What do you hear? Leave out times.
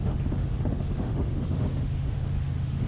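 Heavy wind noise on the microphone over the steady drone of a motorboat engine and rushing water.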